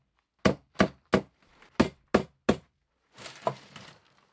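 Hammer blows nailing a metal light-fixture bracket to an overhead wooden floor joist: seven sharp strikes in two quick runs, followed near the end by softer rustling and scraping as the bracket is handled.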